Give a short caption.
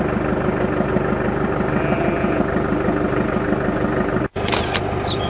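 Engine and road noise of a moving vehicle heard from inside it.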